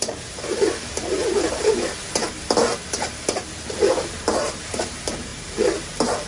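A spatula stirring and scraping around a stainless-steel wok, about two strokes a second, over the steady sizzle of onion, tomato and green chilli frying in oil.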